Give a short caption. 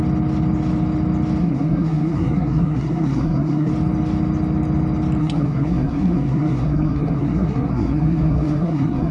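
Articulated city bus heard from inside the passenger cabin, coming to a standstill.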